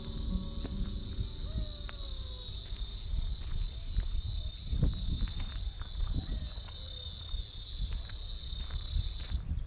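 Steady high-pitched insect buzz that holds unbroken and then cuts off suddenly near the end, over low irregular rumbles and thuds.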